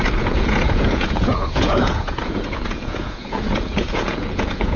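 Mountain bike riding fast down a dirt trail: tyres rolling over dirt, leaves and roots, with frequent rattles and clicks from the bike, a louder knock about two seconds in, and wind rumbling on the microphone.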